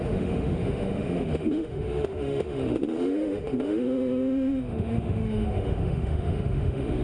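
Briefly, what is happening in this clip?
1985 Honda CR500's 500 cc two-stroke single-cylinder engine revving hard under load, its pitch climbing and dropping back again and again as the rider accelerates and shifts gears.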